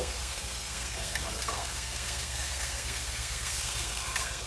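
Steady hiss of a gas-canister camp stove burning under a nonstick pan, with two burger patties frying in it. A few faint clicks as the patties are moved in the pan.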